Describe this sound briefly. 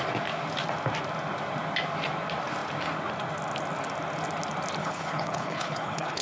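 Water dripping and trickling in many small, scattered drips and splashes over a steady background hiss.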